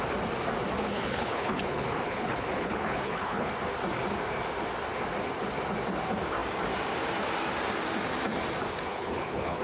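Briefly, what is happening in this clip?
Tram running along its track, heard from inside the cab: a steady rumble of wheels and motors.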